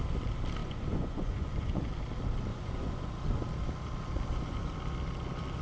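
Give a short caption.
Heavy wind buffeting on an action camera's microphone while moving along a road, with a vehicle's engine running underneath.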